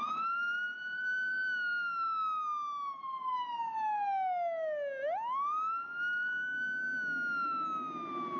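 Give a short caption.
Fire engine siren (on a 2017 Pierce Arrow XT pumper) wailing as the truck responds.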